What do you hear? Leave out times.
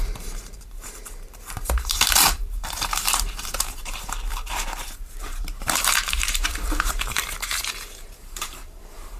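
Shiny foil sticker packets being torn open and their wrappers crinkled by hand, in several rustling bursts.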